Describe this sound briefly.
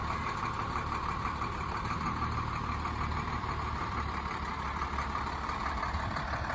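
A truck's diesel engine idling steadily.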